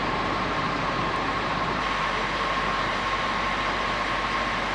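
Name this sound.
fire engine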